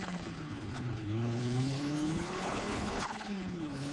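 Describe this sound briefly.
Turbocharged side-by-side UTV engine revving up and down several times as it is driven hard, its pitch rising and falling with the throttle.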